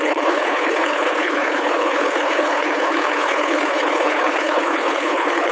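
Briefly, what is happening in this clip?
JCB 3DX backhoe loader's diesel engine running steadily while the backhoe arm digs and swings a loaded bucket.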